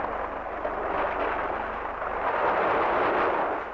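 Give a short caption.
Sea surf breaking on a rocky shore.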